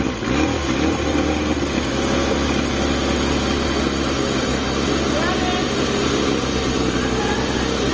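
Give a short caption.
Turbocharged Honda B18 four-cylinder engine running steadily at idle on its first start-up after the build, the idle set a little low.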